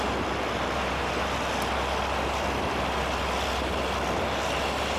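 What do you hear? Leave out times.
Scania P440 6x6 tipper trucks loaded with sand driving away up a muddy haul road, their straight-six diesel engines running steadily under load.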